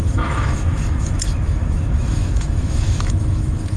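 A steady low rumble, with a few sharp clicks near the middle as cigars are lit with lighters and drawn on.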